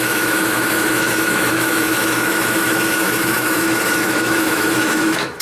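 Harbor Freight 4x6 horizontal metal bandsaw running and cutting through steel, a steady mechanical noise with a constant whine and a lower hum. It stops abruptly about five and a half seconds in.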